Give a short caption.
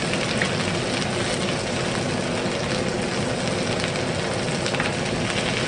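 Onions and tomato paste sizzling steadily in hot oil in a frying pan.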